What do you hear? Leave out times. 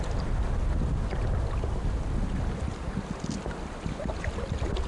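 Steady rush of river current flowing around a wading angler.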